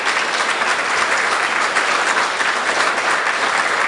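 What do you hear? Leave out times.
Audience applauding steadily: closing applause for a speaker who has just finished her talk.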